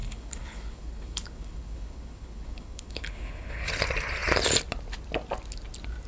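A spoonful of milky ox-bone (sagol) broth sipped off a spoon, with one noisy slurp about three to four seconds in. Small mouth and spoon clicks come before and after it.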